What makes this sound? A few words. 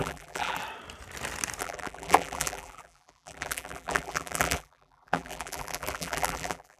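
plastic bag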